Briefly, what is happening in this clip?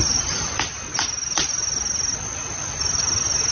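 Insects chirring in a high, thin drone that comes and goes in stretches.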